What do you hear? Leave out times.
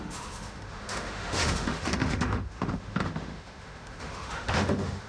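Scrap metal clanking and banging in irregular knocks as pieces are handled and moved about in a pickup truck's steel bed, with boots stepping on the bed floor.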